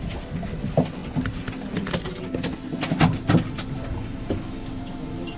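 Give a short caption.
Steady low mechanical hum of the fishing boat's machinery.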